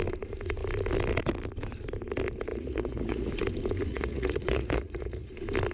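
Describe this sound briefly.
Wind rumbling over a ride-mounted camera's microphone as a mountain bike rolls fast down a dirt singletrack, with frequent sharp clicks and rattles from the bike jolting over bumps.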